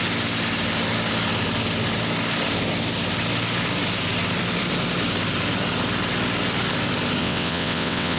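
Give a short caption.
Avro Lancaster's Rolls-Royce Merlin V12 engines running on a ground run, propellers turning, with a steady deep engine hum under the propeller rush.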